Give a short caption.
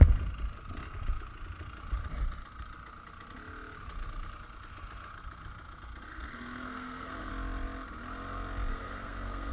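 Dirt bike engine revving up and down on a rocky singletrack climb.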